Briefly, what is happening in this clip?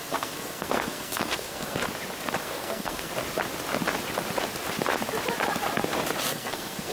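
Footsteps in snow: a steady run of irregular steps through deep snow, with faint voices in the background.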